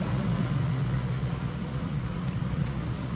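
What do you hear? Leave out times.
A steady low hum, with faint scratching of a ballpoint pen writing on lined paper.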